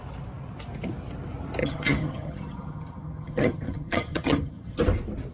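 Car door being opened: its handle pulled and the latch releasing, heard as a few sharp clicks and knocks in the last two seconds, after a low rumble and a single thump.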